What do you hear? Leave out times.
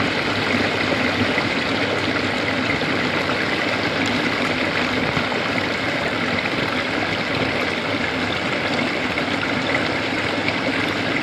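Small brook fed by a groundwater resurgence: water running steadily and splashing over stones and a small mossy drop.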